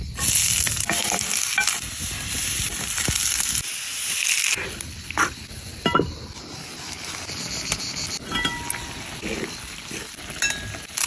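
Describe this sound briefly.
Butter and tomatoes sizzling in a clay pan over embers, with a wooden spoon stirring and clinking against the pot.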